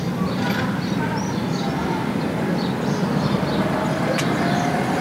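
Small birds chirping again and again over a steady low rumble, with one sharp click about four seconds in.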